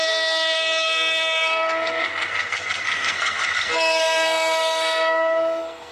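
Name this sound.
train horn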